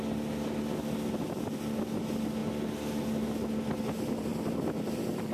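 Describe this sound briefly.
Motorboat engine running steadily under way, a constant low hum over the rush of water along the hull and wind on the microphone.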